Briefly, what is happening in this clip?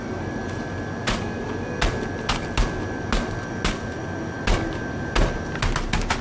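A plastic bag of crisp flakes smacked by hand on a counter to crush them.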